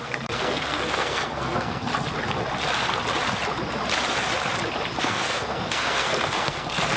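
Wind buffeting the microphone: a steady rushing noise with a low rumble that sets in about half a second in.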